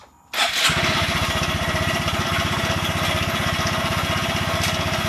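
Honda Grom's freshly rebuilt 125 cc single-cylinder engine idling with a steady, even beat. It comes in suddenly about half a second in, after near silence.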